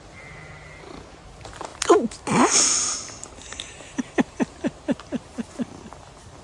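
Tabby cat meowing: one loud meow about one and a half seconds in, then a quick run of about eight short mews, each falling in pitch, about four a second.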